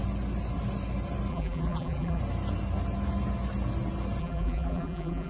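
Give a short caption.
Forklift engine running steadily, an even mechanical hum that holds the same level throughout.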